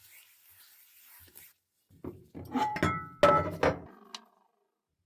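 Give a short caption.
A cast iron pan being handled on a hard countertop.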